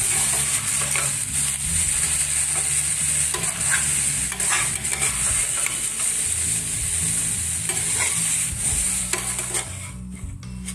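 Cauliflower florets and spice masala sizzling in a stainless steel frying pan while a metal spatula stirs and scrapes through them. The sizzle grows much quieter about ten seconds in.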